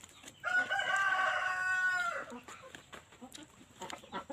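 A rooster crows once, a single held call of nearly two seconds starting about half a second in. Light crunching clicks from chewing crispy fried pork skin come near the end.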